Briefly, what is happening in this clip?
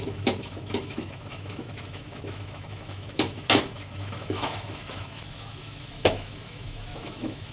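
Steel spoon clinking, tapping and scraping against steel cooking pots and a small tadka pan. The strikes are scattered.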